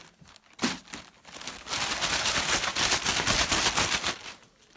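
Packaging being torn and crinkled open by hand. A short rip about a second in, then a long run of rapid crackling rips that dies away near the end.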